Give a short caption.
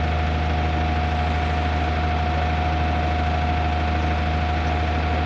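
Fire engine's diesel engine running steadily: a constant low drone with a steady thin whine above it.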